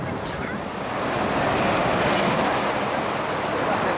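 Sea waves washing on the shore with wind buffeting the microphone: an even rushing noise that swells about halfway through.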